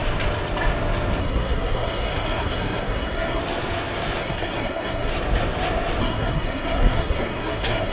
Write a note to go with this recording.
Liquigas bottling plant at work, from a distance. Difficult to record because of strong wind at Malta's south coast, (SD702, AT BP4025)